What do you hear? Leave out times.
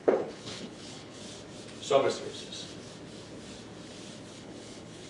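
Rustling and rubbing handling noises.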